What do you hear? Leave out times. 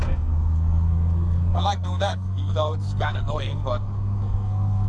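Peugeot 205 Dimma's turbocharged engine running under way, heard inside the cabin as a steady low drone.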